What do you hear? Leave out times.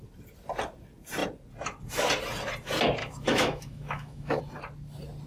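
Modules being slid into a GE Multilin UR protective relay chassis: scraping as a module runs along its track, with several sharp clicks and knocks as modules seat and latch.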